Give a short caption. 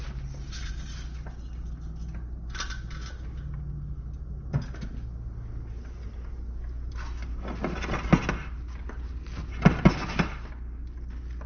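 Breaded gar pieces deep-frying in a pot of 350-degree oil.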